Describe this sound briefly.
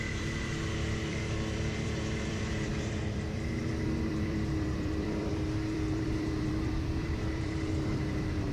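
Can-Am Maverick X3 Turbo side-by-side's three-cylinder turbo engine running under load through mud and water: a steady drone.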